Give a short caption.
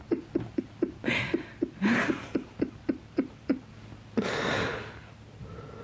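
A person laughing hard and breathlessly.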